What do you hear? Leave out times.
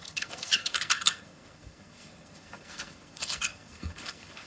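Shiba Inu chewing and tearing at a fabric-covered ball toy: irregular crunching and ripping sounds in small clusters.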